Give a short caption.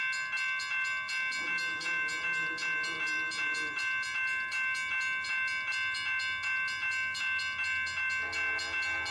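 Union Pacific EMD freight locomotive horn sounding four blasts as the train approaches.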